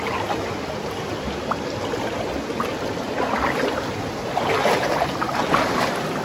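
Shallow forest stream running over rocks, a steady rushing. Crackly rustling of twigs and leaf litter joins in between about two and a half and five and a half seconds in.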